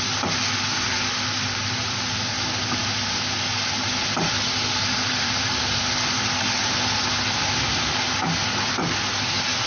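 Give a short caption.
Raw onion paste sizzling in oil in a non-stick kadai, stirred with a spatula that taps sharply against the pan a few times.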